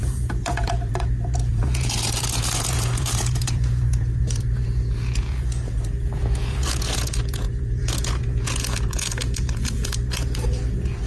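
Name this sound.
plastic packaging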